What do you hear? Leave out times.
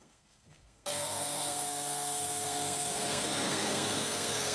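Electric pressure washer running steadily, its motor and pump humming under the hiss of a high-pressure water jet spraying across a car's engine bay.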